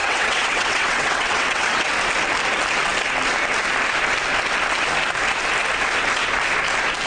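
Audience applauding, a long steady round of clapping with no letup.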